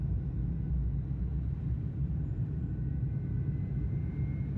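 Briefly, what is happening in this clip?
Steady low roar of cabin noise inside a Fokker 100 jet airliner on its landing approach, from its Rolls-Royce Tay turbofans and the airflow over the fuselage.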